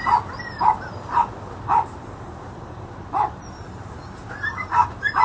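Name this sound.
dog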